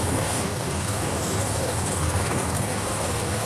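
Two first-generation Chevrolet Camaro drag-race cars' V8 engines idling together at the starting line before a run, a loud, steady low rumble with no revving.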